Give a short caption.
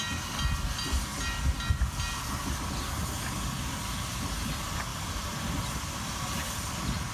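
Small NZR D-class steam tank locomotive working a train: steady steam hiss with quick, regular exhaust beats.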